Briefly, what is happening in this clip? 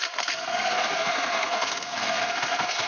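Predator 212cc single-cylinder four-stroke engine on a mini bike.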